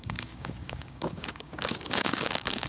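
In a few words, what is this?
plastic bag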